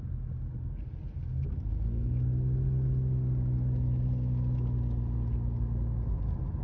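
A car heard from inside the cabin while driving: a steady low rumble of engine and tyres on the road. About one and a half seconds in, a louder droning engine note with a clear pitch comes in, holds for about four seconds, then drops back to the rumble.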